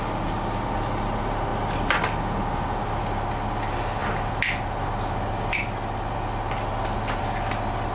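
A steady mechanical hum fills the room, with a few short, sharp clicks on top. The loudest click comes about four and a half seconds in, others about one and a half and five and a half seconds in.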